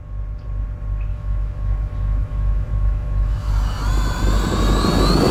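A deep rumble grows steadily louder. From about three and a half seconds in, the high whine of FPV quadcopter motors joins it, several pitches gliding up and down.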